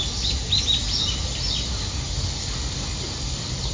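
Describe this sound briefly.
Steady outdoor background noise, mostly a low rumble.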